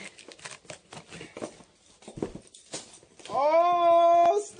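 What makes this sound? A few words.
packaging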